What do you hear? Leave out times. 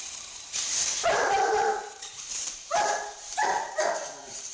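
Young German Shepherd barking at a remote-control car it is wary of, in short bursts.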